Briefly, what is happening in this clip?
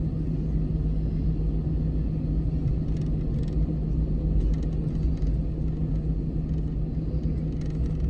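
Airbus A321 jet engine and airflow noise heard inside the cabin: a loud, steady low rumble with a steady hum under it.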